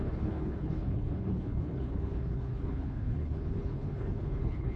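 Steady motor-vehicle rumble of city street traffic, engine and road noise, with an engine tone rising slightly near the end.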